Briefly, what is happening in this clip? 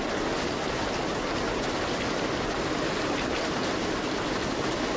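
Steady recorded rain: an even, unbroken hiss of falling rain.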